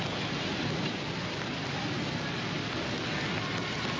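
A steady rumbling noise, heaviest in the low end, with no distinct events.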